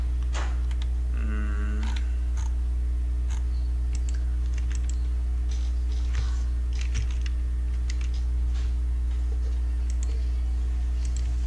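Computer keyboard keystrokes and mouse clicks, scattered and irregular, over a steady low electrical hum. A short wavering pitched sound comes about one and a half seconds in.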